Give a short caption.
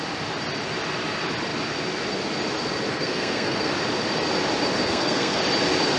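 Boeing 777-200ER's jet engines during its landing rollout: a loud, steady rush of engine noise, typical of reverse thrust slowing the airliner.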